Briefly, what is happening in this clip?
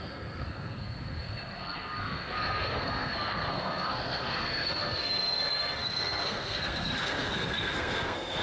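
Mitsubishi F-2's single F110 turbofan whining on final approach.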